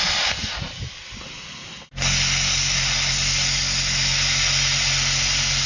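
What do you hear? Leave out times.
Hand-held air plasma cutter burning through the bolts of a worn bulldozer-blade cutting edge, bolts whose rounded square necks let them spin.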